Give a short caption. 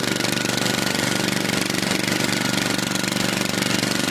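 Small engine of a riding lawn tractor modified for off-road 'romping', running steadily while it is driven, heard from the seat, with a few brief dips in its note.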